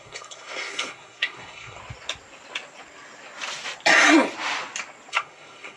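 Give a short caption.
People eating by hand at close range.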